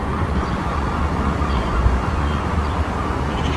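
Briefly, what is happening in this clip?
Low, steady rumble of a distant Class 158 diesel multiple unit on the station approach.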